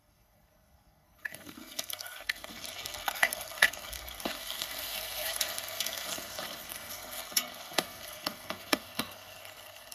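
Chopped tomatoes and green peppers frying in an enamel pot, sizzling as they are stirred, with a metal spoon clicking against the pot. The sizzle starts about a second in and cuts off just before the end.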